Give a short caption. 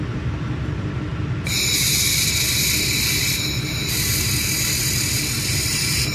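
Handheld 1 kW laser welder firing in five separate bursts of high-pitched hissing buzz as it welds stainless steel sheet.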